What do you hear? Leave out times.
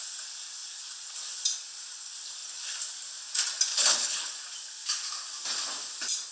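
Food sizzling in a pan.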